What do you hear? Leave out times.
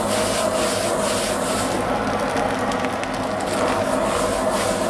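Steel ladle clattering and scraping against a wok as fried rice is tossed and stir-fried over a high gas flame.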